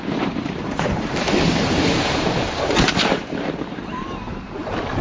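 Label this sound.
shotgun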